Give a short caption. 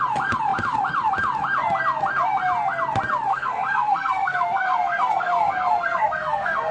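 Emergency vehicle siren.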